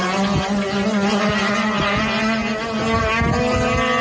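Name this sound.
RC boat engine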